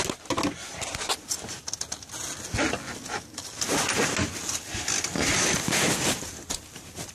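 Scattered clicks, scrapes and rustling of hands working in an engine bay, moving a wiring harness in corrugated plastic loom and handling parts.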